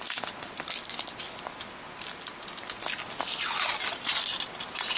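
Foil wrapper of a Kinder Surprise chocolate egg being peeled and torn off by hand: irregular crinkling and small tearing sounds, busier in the second half.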